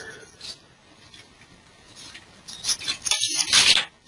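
A quiet pause with faint rustling and scraping noises in the second half, the loudest a short burst about a second before the end.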